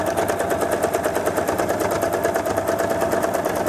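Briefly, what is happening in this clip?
Electric sewing machine stitching a straight seam at a steady speed: a rapid, even clatter of needle strokes over a constant motor hum.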